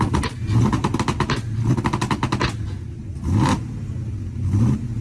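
Modified pickup exhaust crackling and popping in rapid strings of sharp bangs, about ten a second, between throttle blips, then a short rev blip about three and a half seconds in and a weaker one near the end.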